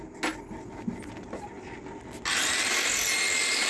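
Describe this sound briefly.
A few sharp clicks as the drill's chuck is handled.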